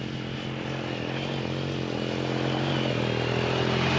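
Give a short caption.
Honda TRX90 youth quad's small single-cylinder four-stroke engine pulling steadily up a steep dirt hill under load. The engine note holds an even pitch and grows louder as the quad climbs toward the listener.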